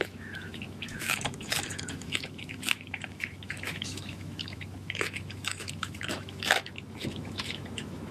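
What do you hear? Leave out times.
Doberman chewing and crunching through a whole raw chicken, feathers and bones included: a steady run of wet chewing broken by frequent irregular sharp snaps and cracks.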